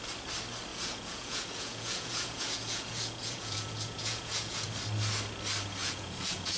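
Soft mop brush swished and dabbed across a wet acrylic canvas to blend the paint, a faint run of brushing strokes a few times a second, quicker and louder near the end.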